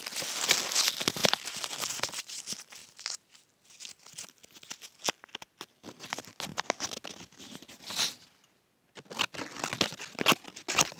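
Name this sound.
crinkling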